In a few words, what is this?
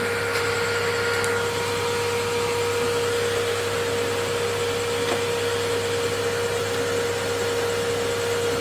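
hum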